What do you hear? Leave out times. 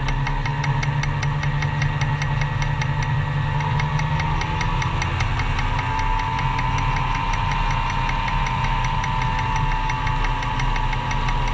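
Magni M-22 Voyager gyroplane engine running steadily.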